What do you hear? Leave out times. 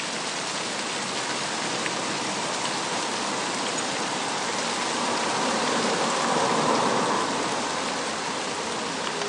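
Steady rain falling, an even hiss.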